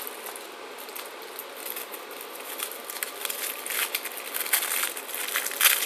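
Crinkling and tearing of a firecracker pack's red paper wrapper being pulled open by hand, a dense run of small crackles that grows busier and louder after about four seconds, over a steady low hum.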